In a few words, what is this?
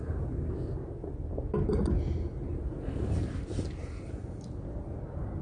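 glass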